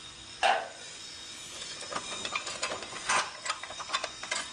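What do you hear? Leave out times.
Steel scissor jack's threaded screw being cranked with a wrench.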